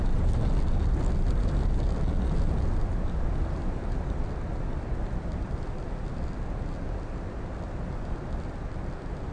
Sound study of remaining building of "Blagodat" manor owned by parents of Russian-German-Swiss Expressionist painter Marianne von Werefkin (Mariánna Vladímirovna Verëvkina). This manor is the place where she began to paint in her young age.
Recorded with different techniques: omni, contact, geophone.